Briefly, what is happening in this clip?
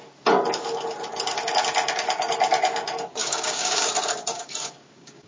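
Metal lathe parts being handled at the tool post: a run of uneven clicks and metallic clanks.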